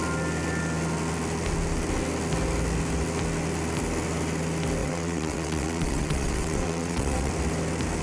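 Piper PA-28 Archer's four-cylinder Lycoming engine and propeller in flight, heard from the cabin: a steady, loud low drone over rushing air.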